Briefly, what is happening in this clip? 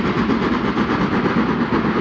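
LSWR S15 4-6-0 steam locomotive No. 506 working past under power, its exhaust and running gear a steady loud sound.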